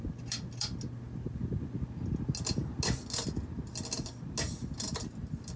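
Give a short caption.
Hunter Discovery ceiling fan running with a steady low motor hum.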